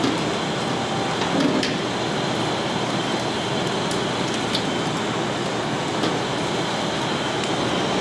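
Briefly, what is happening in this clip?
Steady kitchen machinery noise, a broad whooshing hum like a ventilation fan or the roaring wood-fired oven, with scattered clicks and knocks of utensils.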